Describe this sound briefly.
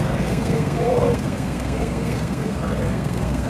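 Several go-kart engines racing together, their pitch rising and falling over and over as the karts speed up and back off.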